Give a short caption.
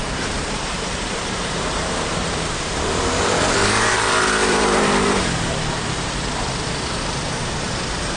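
City street traffic with engines running and vehicles moving past.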